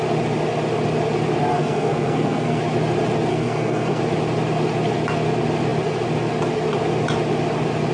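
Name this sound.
spoon in wok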